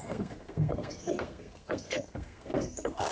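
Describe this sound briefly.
VW T4 plastic front bumper being worked loose and slid forward off its plastic mounting brackets.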